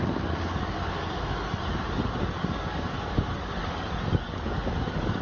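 John Deere 6830 tractor's six-cylinder diesel engine running steadily under load, pulling a five-furrow plough through the soil.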